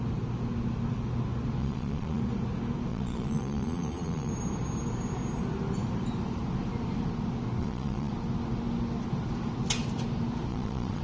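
Taiwan High Speed Rail 700T train pulling into the station alongside the platform: a steady rumble of the moving train with a low hum under it. A few short sharp clicks come about nine and a half seconds in and again near the end.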